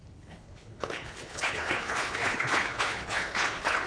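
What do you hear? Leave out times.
Audience applauding.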